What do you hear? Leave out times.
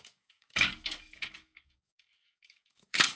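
Oracle cards being dealt onto a table.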